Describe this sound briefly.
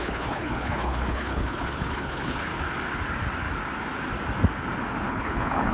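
Street traffic: a motor vehicle's engine running close by.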